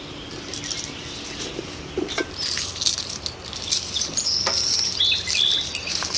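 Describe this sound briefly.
Birds chirping now and then, over crisp clicks, snaps and rustles of hand work with a knife on onions and fresh herbs.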